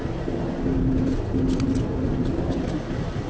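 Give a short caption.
Shopping cart rolling over a tiled supermarket floor: a steady low rumble with scattered rattles and clicks, under indistinct voices.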